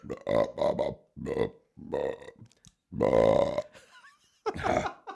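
A person burping loudly, a run of about six belches one after another, the longest about three seconds in.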